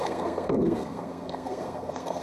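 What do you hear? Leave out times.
A small motor hums steadily at a low pitch.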